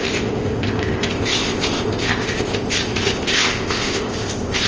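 Parchment paper crinkling and rustling in short, irregular bursts as hands set a dough ball down on a lined baking tray and press the paper flat, over a steady faint hum.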